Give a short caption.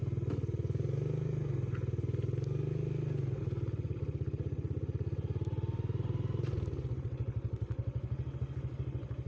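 Motorcycle engine running steadily while riding, with light rattling and clatter from the bike.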